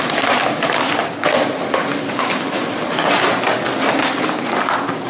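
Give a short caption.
Irregular soft clicks and rustling in a small room: footsteps and handling noise from someone walking with a camera.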